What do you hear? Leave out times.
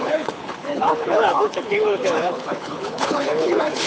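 Indistinct, overlapping men's voices talking and calling.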